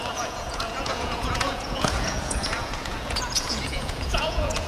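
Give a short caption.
Players shouting and calling out during a football game on an outdoor hard court, with repeated thuds of balls being kicked and bouncing on the court surface.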